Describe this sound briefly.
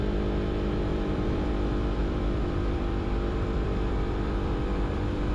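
Yamaha R3's parallel-twin engine running at a steady cruise.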